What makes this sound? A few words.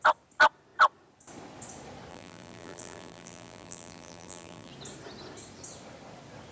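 wild turkey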